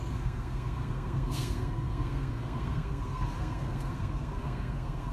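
Steady low road and engine rumble heard from inside a moving car, with one brief high hiss about a second in.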